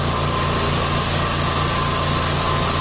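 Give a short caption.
Old Delta 1/2 horsepower electric motor spinning a wire wheel, with a steady hum.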